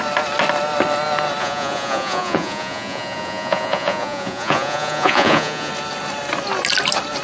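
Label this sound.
bilge pump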